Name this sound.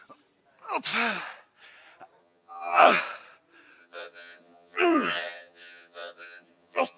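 human breathing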